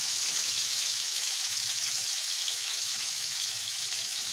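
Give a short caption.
Stuffed chicken breast fillets sizzling in hot butter, olive oil and garlic in a frying pan, a steady hiss of bubbling fat.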